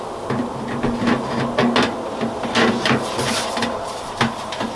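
Black sheet-metal stove pipe sections being fitted together by hand, giving a few sharp metallic clicks and knocks.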